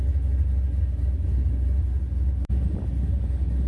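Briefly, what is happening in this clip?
2005 Ford Mustang GT's 4.6-litre V8 idling with a steady low rumble.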